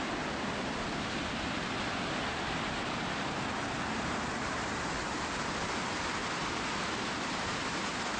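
A steady, even rushing noise with no breaks.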